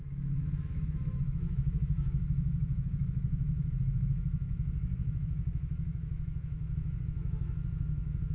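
Triumph Speed 400's single-cylinder engine running at low revs as the bike rolls slowly, a steady low pulsing with no revving.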